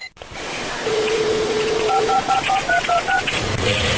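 Telephone dial tone held for about a second, then seven quick touch-tone beeps as a number is dialed on the keypad.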